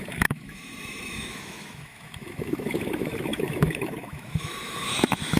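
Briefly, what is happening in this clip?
Scuba regulator breathing underwater.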